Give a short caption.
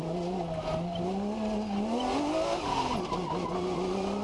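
BMW M3 engine in a TMC comp safari racer, heard from inside the car, revving up and down over and over through the gears under hard driving.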